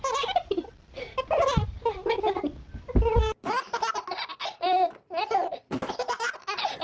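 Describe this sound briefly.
Babies laughing hard in a run of short home-video clips.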